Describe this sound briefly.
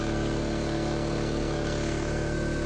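Mokai jet-propelled kayak's engine running steadily at speed, with water rushing in the jet wake.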